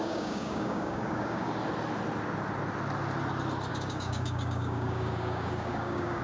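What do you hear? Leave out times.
Road traffic passing steadily close by, with vehicles going by one after another.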